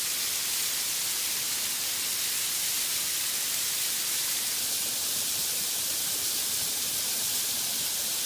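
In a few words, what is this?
waterfall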